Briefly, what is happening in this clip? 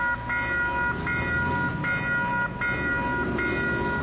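Railway level-crossing warning bell ringing in an even, repeating rhythm while the crossing is closed for an approaching train.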